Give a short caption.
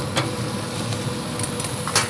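Beef burger patties sizzling steadily on hot grill grates over a pellet grill's fire, with a faint steady hum underneath.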